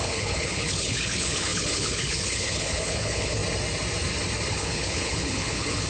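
Water running steadily from a kitchen faucet into the sink.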